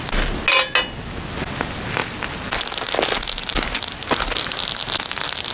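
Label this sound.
campfire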